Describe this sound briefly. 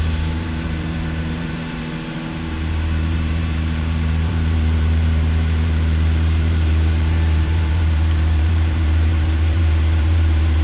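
Canadair CL-415's twin Pratt & Whitney PW123AF turboprop engines and propellers droning steadily, heard from inside the cockpit.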